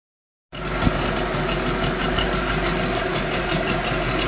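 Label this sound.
boat motor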